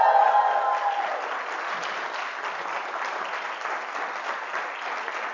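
Live audience cheering for about the first second, then applauding steadily.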